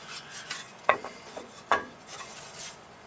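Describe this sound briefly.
Stamped-steel rear brake dust shield and small metal parts being handled and fitted onto a rear axle stub: light scraping with a few sharp metallic clinks.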